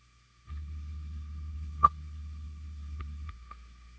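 A steady low electrical hum starts under a second in and cuts off near the end. Midway through comes a single short beep: the sync 'two-pop' of a film countdown leader. A couple of faint clicks follow.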